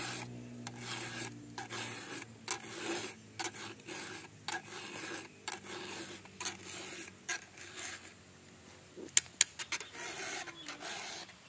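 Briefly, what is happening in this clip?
A round chainsaw file in a wooden handle rasps across the cutters of a chainsaw chain in steady repeated strokes, hand-sharpening the chain.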